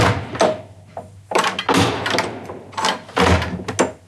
Open and Closing Door multiple times
close, closing, door, open, opening, wooden